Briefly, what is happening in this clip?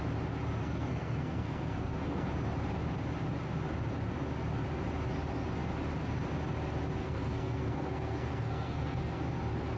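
Ferry engine running steadily under way: a constant drone with a few held tones, mixed with the rush of water from the wake.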